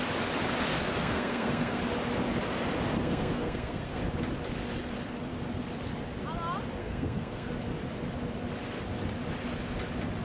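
Wind buffeting the microphone over the steady drone of a boat's engine and the wash of a choppy sea. A seabird calls briefly about six and a half seconds in.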